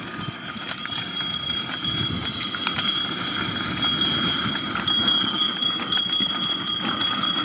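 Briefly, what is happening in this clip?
Ox-drawn bullock cart rolling at a trot on a dirt road: a steady rattling rumble of the cart's wheels and wooden frame, with the quick clatter of the oxen's hooves.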